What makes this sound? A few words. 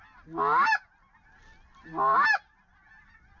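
goose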